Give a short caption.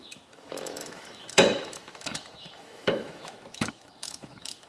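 Socket ratchet clicking in short, uneven runs as it snugs down the banjo bolt on a brake caliper's hose fitting.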